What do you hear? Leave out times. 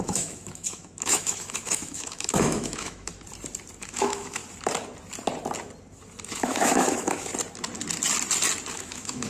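Hands handling cardboard and a thin plastic packet: rustling, taps and clicks.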